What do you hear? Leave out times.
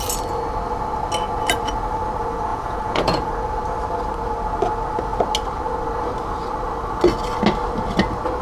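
Kitchenware clinking and scraping: scattered light clinks of glass, cups and utensils.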